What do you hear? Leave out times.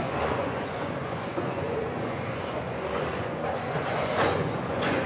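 Radio-controlled 1:10 touring cars racing in a sports hall, their motors making high whines that rise and fall as they accelerate and brake, over a steady reverberant hall din.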